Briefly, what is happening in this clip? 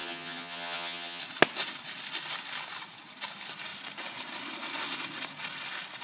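Aluminium foil crinkling and rustling as a food parcel is folded over and squeezed shut by hand.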